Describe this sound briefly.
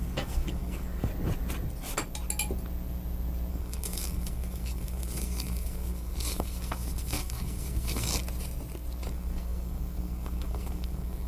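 Soft rustles, scrapes and taps of cut foam-rubber pieces being handled and pressed into place on a newspaper-covered table, over a steady low hum.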